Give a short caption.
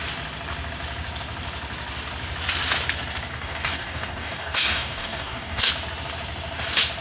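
Grass and weeds being slashed by hand with a blade.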